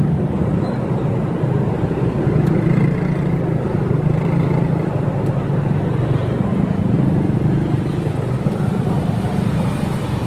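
A motorcycle engine running steadily on the move, a continuous low hum that drifts a little in pitch with the throttle.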